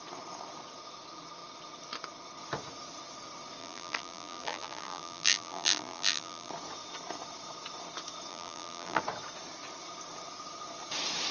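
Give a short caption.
Eggs and diced potatoes sizzling in oil in frying pans on a propane camp stove.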